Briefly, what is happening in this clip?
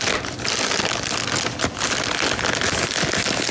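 Plastic mailer bag and product packaging torn open and handled, crinkling and rustling unevenly, with tearing sounds and a few sharp knocks.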